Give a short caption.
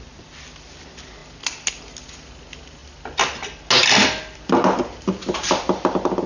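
Handling noise of hard objects: scattered light clicks and knocks.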